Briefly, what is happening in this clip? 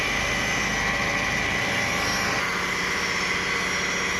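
Diesel engines of road-paving machinery running steadily: an asphalt paver fed by a tipper truck.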